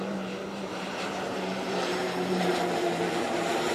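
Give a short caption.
Let L-410 Turbolet twin-turboprop flying low overhead: a steady propeller drone that grows steadily louder as it approaches.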